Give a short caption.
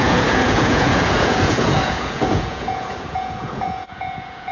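Commuter electric trains passing one after another.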